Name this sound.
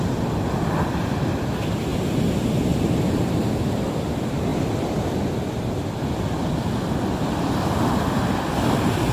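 ocean waves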